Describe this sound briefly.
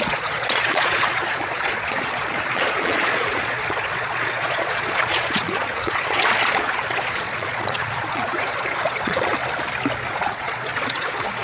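Shallow rocky stream running and trickling steadily, with a few short splashes from a puppy paddling through the water.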